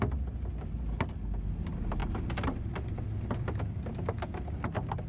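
Boat motor running steadily at low speed while a fishing net runs out over the gunwale, its floats and weights knocking against the hull in quick, irregular clicks.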